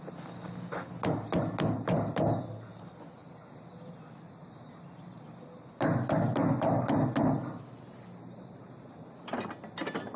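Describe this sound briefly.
Crickets chirping steadily, with two bouts of sharp knocking on a door.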